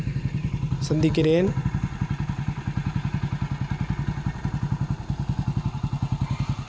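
Motorcycle engine idling with a steady, rapid, even beat.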